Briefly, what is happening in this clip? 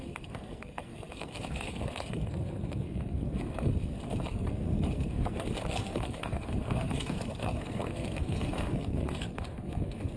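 Downhill mountain bike descending a rough dry dirt trail: tyres rumbling over dirt, roots and rocks, with constant rattling and knocking from the bike over the bumps and a heavy low rush of air on the camera microphone.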